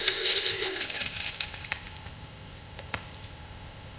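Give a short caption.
Small electric spice grinder running with a steady whine and the rattle of black cardamom being coarsely ground.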